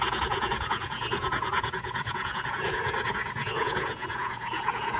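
Pencil scratching lightly across paper as a drawing is shaded, a faint continuous rasp of graphite strokes.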